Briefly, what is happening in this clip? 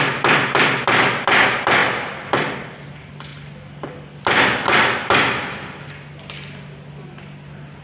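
Hammer blows on a UPVC window frame during fitting.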